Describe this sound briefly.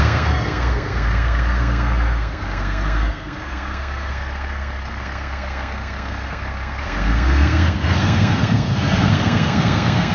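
LiuGong 4180D motor grader's diesel engine running as the grader pushes and levels earth with its blade, the engine note dropping and rising with the load and changing abruptly a few times.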